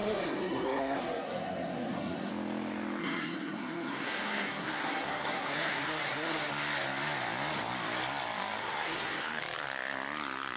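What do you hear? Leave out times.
Quad bike (ATV) engines revving hard under load as they climb a steep dirt track, the pitch rising and falling repeatedly with the throttle.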